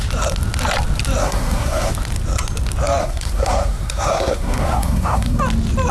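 Fire crackling over a steady low rumble, with a louder swell about a second in. A string of short rising-and-falling vocal sounds comes through the second half.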